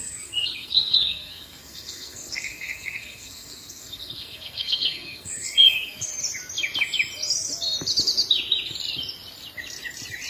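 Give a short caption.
Several songbirds singing.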